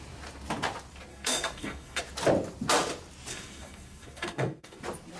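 A door being opened and shut: a series of sharp knocks and thuds, the loudest in the first half.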